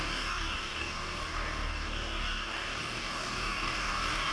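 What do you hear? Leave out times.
Go-kart motor running flat out around a track, heard from on board: a whining tone that rises and falls several times as the kart speeds up on the straights and slows for the corners, over a steady rush of noise.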